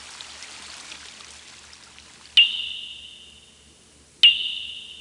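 Two strikes of a small high-pitched bell or chime, about two seconds apart, each ringing and fading over about a second and a half. Before them a faint hiss of running water fades away.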